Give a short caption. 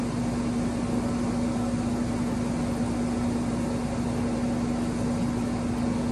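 A steady mechanical hum with one constant low pitch over a soft, even hiss, unchanging throughout.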